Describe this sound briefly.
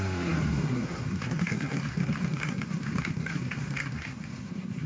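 Exhaust of a Megasquirt-managed Ford Zetec four-cylinder engine being blipped several times in quick succession, with sharp cracks on some of the blips.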